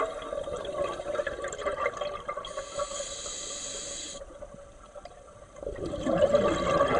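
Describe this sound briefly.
Scuba regulator breathing underwater: short hissing inhalations through the regulator alternate with long bubbling exhalations.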